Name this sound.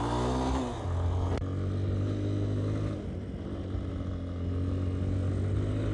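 motorcycle engine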